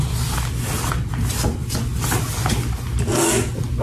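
Soft, irregular rubbing of a hand stroking a Yorkshire terrier's freshly clipped coat, with small scrapes and one louder brief rustle near the end.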